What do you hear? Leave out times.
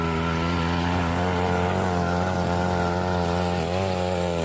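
3 hp two-stroke engine of a mini rotary tiller running continuously while its tines churn the soil, its pitch wavering now and then under the load of tilling.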